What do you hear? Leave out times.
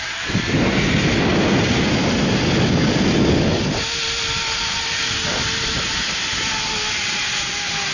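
Zipline trolley pulleys running fast along a steel cable, a loud steady hiss.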